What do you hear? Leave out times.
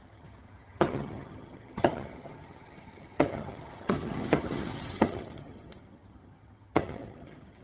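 Aerial fireworks bursting overhead.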